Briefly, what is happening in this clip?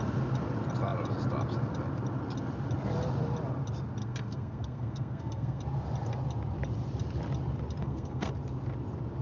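Road noise inside a moving car's cabin: a steady low hum of engine and tyres on the pavement, with scattered faint clicks.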